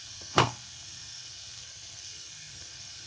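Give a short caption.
Freshly boiled milk in a large steel pot giving a steady, faint high hiss as its foam settles off the heat.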